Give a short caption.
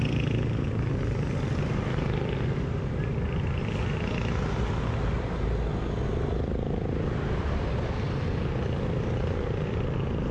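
Highway traffic passing close by: motorcycles, motorcycle tricycles and cars going past, over a steady, loud road rumble.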